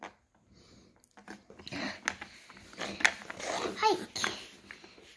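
Scattered light clicks and knocks of hard plastic toy pieces handled on a tile floor, starting about one and a half seconds in, mixed with a few brief soft vocal sounds.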